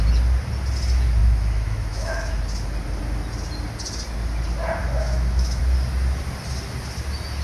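A White Swiss Shepherd puppy giving two short high whimpers, about two and a half seconds apart, over a low rumble on the microphone and faint repeated high chirps.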